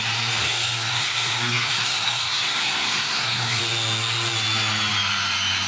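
Handheld electric disc sander running steadily with a high motor whine, its round sanding disc rubbing along a solid-wood door frame.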